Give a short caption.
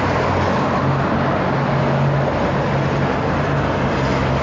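City street traffic: a steady wash of passing cars' engines and tyres with a low engine drone underneath.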